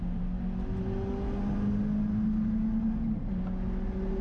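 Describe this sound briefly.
Peugeot 306 GTi6's 2.0-litre four-cylinder engine heard from inside its stripped-out cabin, accelerating hard on track, its note climbing through the revs again and again as it pulls through the gears, over steady road and wind noise.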